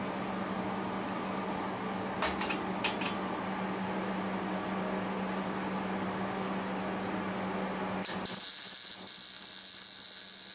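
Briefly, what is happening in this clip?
A steady machine hum with a few clinks of sheet steel being handled and clamped.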